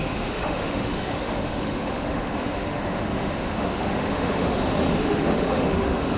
Am Hauptbahnhof Ebene A // gegenüber Gleis, Frankfurt am Main, Deutschland - S-Bahn in Corona Times
While a week ago there were constant anouncements (that I did not record unfortunately) to keep the distance because of the corona virus, at this wednesday this was totally absent. Recorded with Tascam DR-44-WL.
Hessen, Deutschland, 15 April 2020, 15:10